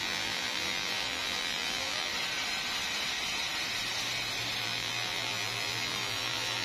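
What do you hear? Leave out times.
Band sawmill running and sawing through a large teak log.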